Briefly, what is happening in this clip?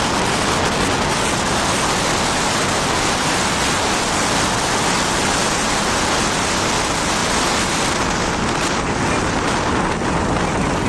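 Steady loud rush of wind on the microphone mixed with the running and road noise of a moving vehicle.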